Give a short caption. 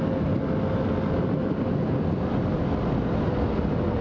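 Dual sport motorcycle's single-cylinder engine running at steady cruising revs, with wind rushing over the helmet-mounted microphone.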